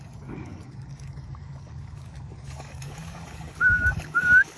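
A person whistling three short notes in quick succession about four seconds in, each note rising slightly at the end: a recall whistle calling the puppy back. Before the whistles, only a faint steady low hum and light water noise.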